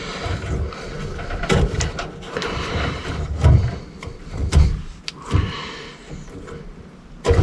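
Hands unwrapping and handling low-voltage thermostat wire inside a furnace's control compartment: faint rustling with scattered light clicks and knocks.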